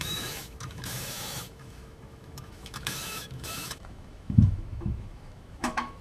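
Cordless electric screwdriver whirring in about five short bursts, backing the screws out of a metal shield plate. After them come a low knock and a click as the loosened plate is lifted off the circuit board.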